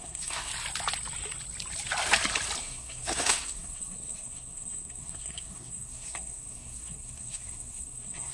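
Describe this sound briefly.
Shallow water sloshing and splashing as a collapsible mesh net trap is dragged and handled through it, in a handful of short splashes.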